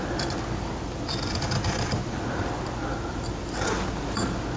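Carving knife cutting into a basswood block, taking small chips against a stop cut: a few faint crisp clicks and scrapes, with a little cluster in the middle and two sharper clicks near the end.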